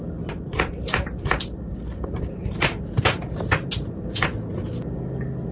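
Kitchen knife slicing cucumber and bell pepper on a plastic cutting board: about ten sharp taps of the blade on the board, uneven, in small clusters.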